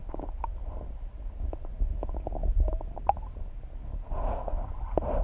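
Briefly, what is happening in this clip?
Water heard underwater through a camera's waterproof housing.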